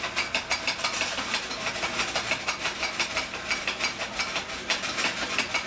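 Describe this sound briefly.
Popcorn maker running: a steady whirring hiss with dense, rapid crackling clicks.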